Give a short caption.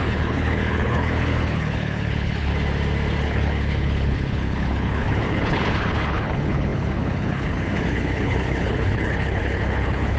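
Go-kart engine running hard, heard from the driver's seat, its pitch shifting a few times as the kart slows and speeds up around the track.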